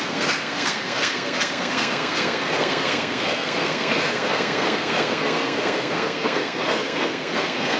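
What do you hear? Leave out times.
Freight train cars (boxcars, covered hoppers and tank cars) rolling slowly past with a steady rumble of steel wheels on rail.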